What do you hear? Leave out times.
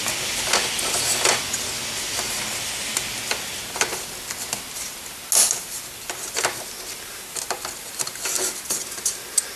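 Scattered light clicks, taps and rubbing of thin styrene plastic kit parts being handled and pressed together.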